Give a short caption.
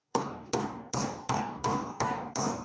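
Hammer blows on a wooden window frame as it is fixed in place.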